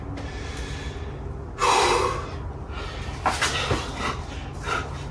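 Hard breathing of a person working through burpees, with one loud forceful exhale about one and a half seconds in. A few light knocks follow as hands and feet meet the floor.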